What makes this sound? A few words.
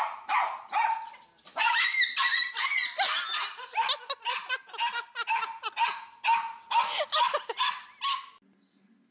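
dog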